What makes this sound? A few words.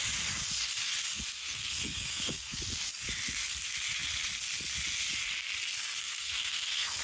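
frying meat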